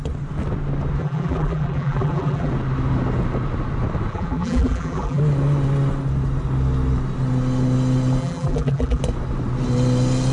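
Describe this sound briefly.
2016 VW Golf R's turbocharged 2.0-litre four-cylinder, with a catless downpipe on the stock cat-back exhaust, pulling through the gears.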